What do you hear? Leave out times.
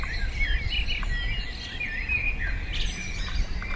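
Many birds chirping and calling at once, a dense chorus of short chirps, over a low rumble.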